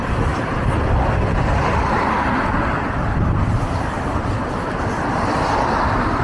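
Street ambience in wind: a steady hiss of wind and passing traffic that swells and fades every few seconds, with wind buffeting the microphone as a low rumble, strongest at the start.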